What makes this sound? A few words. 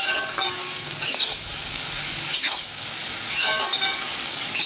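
frying food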